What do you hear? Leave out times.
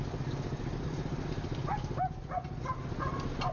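Homemade scrap-built mini car's small 50 cc motorbike engine running as the car pulls away.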